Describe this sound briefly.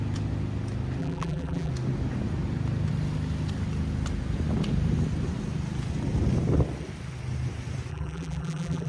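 City street traffic, with a vehicle engine running at a steady low hum under a wash of road noise.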